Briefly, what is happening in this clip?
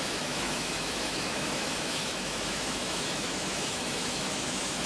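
Steady hissing noise of a running can packaging line's machinery.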